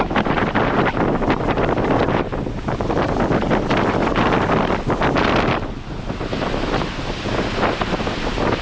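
Strong wind buffeting the microphone, with surf breaking underneath. The gusts ease briefly about two-thirds of the way through, then pick up again.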